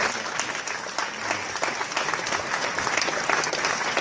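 An audience clapping: steady applause from a seated crowd.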